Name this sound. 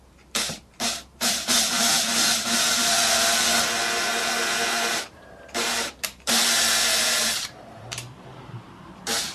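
drill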